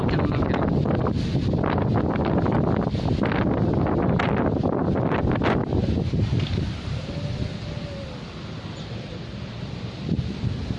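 Strong gusty wind buffeting the microphone and rustling the leaves of shrubs and small trees: the gust front of an approaching desert dust storm (haboob). The gusts ease about six and a half seconds in.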